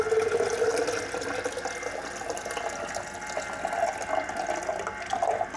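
Warm pre-heat water pouring out of a film developing tank into a tall plastic measuring cylinder, draining the tank after its pre-heat step. The pitch of the filling rises as the cylinder fills, then the stream thins and stops a little before the end, leaving a few drips.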